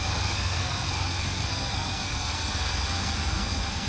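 V12 LS engine in a Kia Pregio van running steadily and loudly, with a deep, even exhaust note and no revving.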